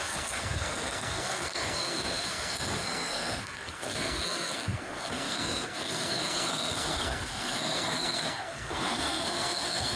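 Redcat Gen8 RC crawler's electric motor and drivetrain whining as it drives through sand, the high whine rising and falling in pitch with the throttle and dropping away briefly several times.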